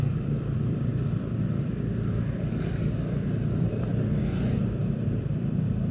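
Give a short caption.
Motorbike engine running steadily at an even riding speed, a low hum with road and wind rumble under it and faint passing traffic.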